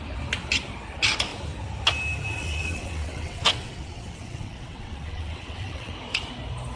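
Steady low rumble of street traffic, with sharp metallic clinks every second or two, one of them ringing briefly.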